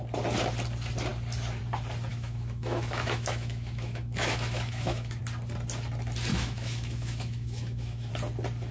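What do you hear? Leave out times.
Irregular clicks and light crinkling of plastic toy packaging being handled off-camera, over a steady low hum.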